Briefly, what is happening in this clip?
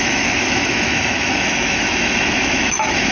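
Gas welding torch hissing steadily while its flame plays on a borewell drilling machine adapter.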